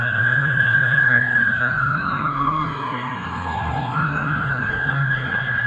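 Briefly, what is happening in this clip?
A siren wailing.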